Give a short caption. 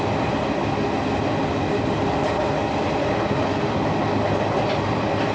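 Indian Railways ICF passenger coaches running at speed: steady wheel-and-track noise with occasional clicks over rail joints.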